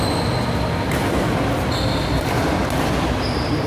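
Badminton shuttlecock being struck back and forth by rackets in a doubles rally: sharp pops roughly a second apart, the loudest about two and a half seconds in. Short high-pitched squeaks of court shoes on the floor come between the hits.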